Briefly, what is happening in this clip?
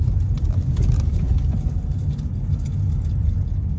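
A car driving, heard from inside the cabin: a steady low rumble of tyres and engine with a few light clicks and rattles.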